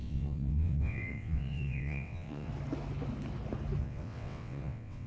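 Wind on the microphone with small waves lapping against shore rocks, a steady low rumble. About a second in comes a brief high gliding call.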